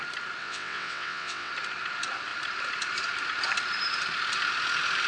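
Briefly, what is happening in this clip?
Road traffic passing close by a stopped scooter.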